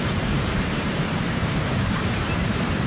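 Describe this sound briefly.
Surf breaking on a sandy beach, a steady wash of waves, with wind buffeting the microphone as a fluttering low rumble.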